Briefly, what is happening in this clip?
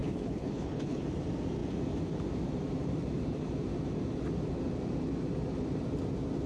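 Steady cabin noise inside an Airbus A320-232 in flight: an even, low rumble of rushing air and the IAE V2500 turbofan engines.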